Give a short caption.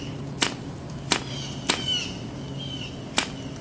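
P.A.W. 149 model diesel (compression-ignition) engine being started by hand-flipping the propeller.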